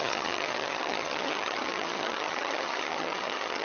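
Creek water running steadily over rocks, with one light click just after the start.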